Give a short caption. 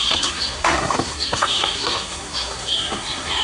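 Hands squeezing and rubbing ripe black pepper berries in a bowl of water.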